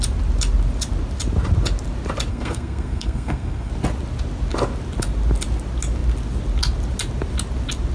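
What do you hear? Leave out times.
Kittens eating cat food from a plastic tray: many small, irregular crunches and clicks of chewing over a near-silent room.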